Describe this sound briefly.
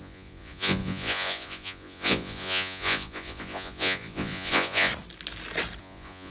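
Hands pressing and squishing glossy slime.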